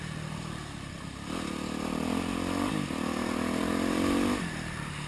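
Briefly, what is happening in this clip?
Yamaha dirt bike engine revving up and down in repeated bursts of throttle.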